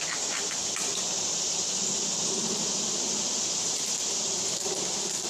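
Steady high-pitched drone of a summer insect chorus, with scattered faint clicks and taps.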